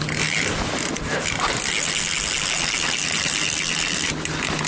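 Fly reel's click-and-pawl drag ratcheting steadily as the spool turns with a hooked fish on the line. It breaks up into a few stop-start clicks near the end.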